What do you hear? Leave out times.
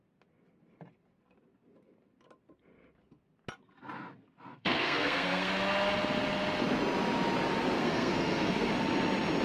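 A few faint clicks and knocks from hands setting the indexing fixture.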